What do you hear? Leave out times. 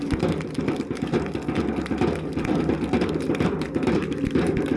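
Crowd applauding: a dense, steady patter of clapping.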